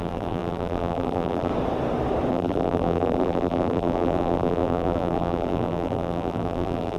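Low, steady rushing rumble with no distinct strikes or tones, swelling gently through the middle and easing off again.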